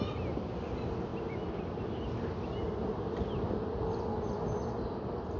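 Honey bees buzzing steadily around an opened hive during a frame inspection, with a single sharp knock near the end.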